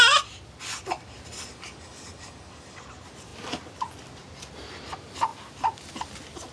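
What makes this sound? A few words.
baby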